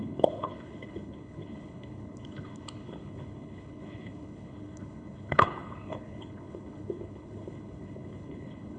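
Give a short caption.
Balak slate pencil sticks being bitten and chewed, with irregular sharp crunches and snaps between softer chewing.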